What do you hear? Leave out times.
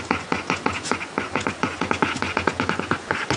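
Apple Pencil tip tapping and scratching on an iPad Pro screen fitted with a paper-like matte protector.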